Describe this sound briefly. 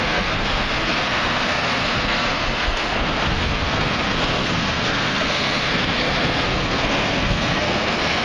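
Sea surf breaking and washing on a beach, with wind buffeting the microphone.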